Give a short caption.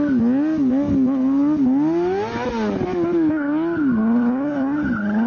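Sport motorcycle engine revving up and down in quick throttle blips during stunt riding.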